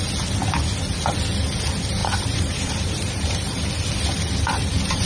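A black slotted plastic spatula stirs and scrapes grated coconut, cashews and sugar around a nonstick frying pan, with a few sharper scrapes against the pan, over a steady low hum.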